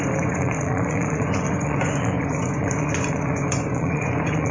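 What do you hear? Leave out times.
Curry gravy simmering in a pan, heard faintly as irregular small bubbling pops over a steady low hum.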